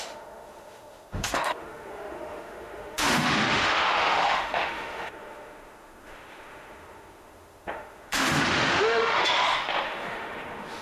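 Shiloh Sharps Model 1874 single-shot rifle in .45-70 firing black-powder loads: two heavy shots about five seconds apart, each trailing off over a second or two. A few light clicks come before and after the shots.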